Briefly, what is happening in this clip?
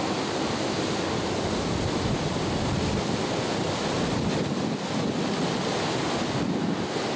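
Choppy waves and surf in a rough ocean inlet, a steady rushing of water, with wind blowing across the microphone.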